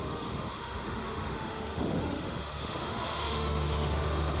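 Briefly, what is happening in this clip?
Tractor diesel engine running, growing louder, with scattered knocks and rattles.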